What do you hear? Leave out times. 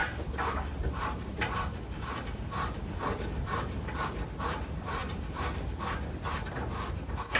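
Blade-tension knob of a DeWalt 876 bandsaw being wound down to slacken the blade for a blade change, giving a long run of small clicks.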